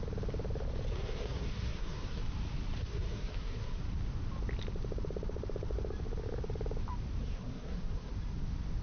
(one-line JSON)
{"title": "Malton, UK - frogs and toads ...", "date": "2022-03-13 00:15:00", "description": "common frogs and toads in a garden pond ... xlr sass on tripod to zoom h5 ... time edited unattended extended recording ... background noise from a cistern filling up ..?", "latitude": "54.12", "longitude": "-0.54", "altitude": "77", "timezone": "Europe/London"}